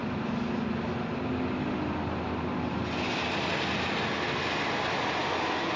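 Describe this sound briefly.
Compressed air blowing flushing chemical through a car's air-conditioning lines.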